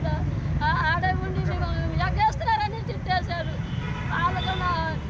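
A woman speaking in short phrases, over a steady low rumble of street traffic.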